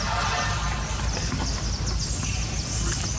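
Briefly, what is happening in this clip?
Outdoor ambience: many short, high-pitched animal chirps over a steady low rumble.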